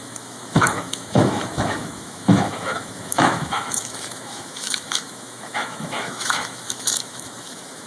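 A dog stomping her paws on a shaggy carpeted rug as she pounces on a laser pointer dot. The thumps come at an irregular pace, thick in the first half and thinning out to fainter ones later.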